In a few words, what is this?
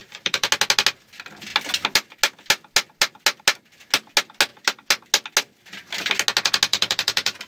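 hand plane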